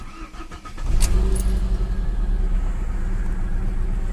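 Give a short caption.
Keys jingling.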